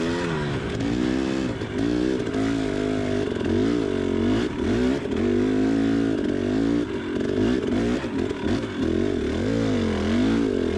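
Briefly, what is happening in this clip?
KTM 300 XC two-stroke single-cylinder dirt bike engine revving up and down as it is ridden.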